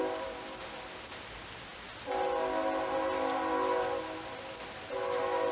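A horn sounding a chord of several steady tones in long blasts: one right at the start that fades within half a second, another about two seconds in, and a third starting about four and a half seconds in.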